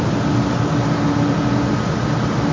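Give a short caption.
Truck-mounted knuckle-boom grapple crane at work: the engine and hydraulic pump drone steadily under load, with a steady humming tone that swells now and then as the boom moves logs.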